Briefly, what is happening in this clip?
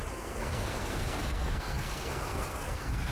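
Wind buffeting the microphone as a low rumble that swells and eases in gusts, over a steady wash of sea surf.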